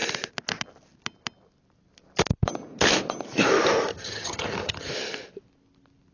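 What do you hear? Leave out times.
A shooter's heavy, rapid breathing while working hard through a sprint-to-position rifle drill.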